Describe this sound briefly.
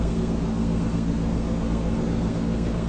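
Room air conditioner running with a steady hum and hiss, no change throughout.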